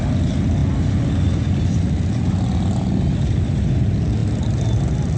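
A column of touring motorcycles riding past slowly in low gear, their engines running with a steady, deep, low-pitched sound.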